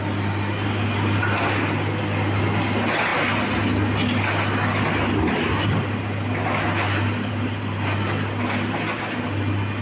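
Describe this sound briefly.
Rock dropped from a SANY excavator's bucket into a steel dump-truck body, clattering and clanking in several separate bursts over a steady low diesel engine hum.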